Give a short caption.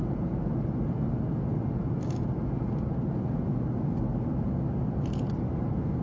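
Steady, even rumble of a Boeing 737-800's cabin in the climb, heard from a window seat: the CFM56-7B turbofans and the airflow over the fuselage, with a few faint clicks.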